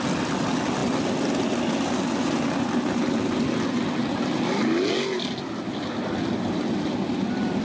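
Engines of several open-wheel dirt-track race cars running together. About halfway through, one engine revs up, rising in pitch, and this is the loudest moment.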